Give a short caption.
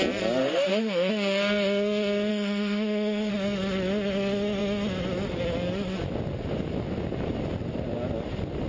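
Motocross bike engine under hard throttle.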